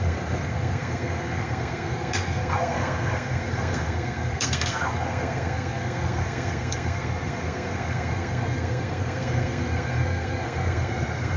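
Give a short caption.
A pan of dumplings boiling on a gas hob with a steady low rumble.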